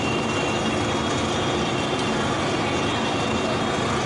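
Steady background noise, even in level, with no distinct knocks, taps or scrapes standing out.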